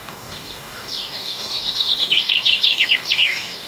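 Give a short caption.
A songbird singing.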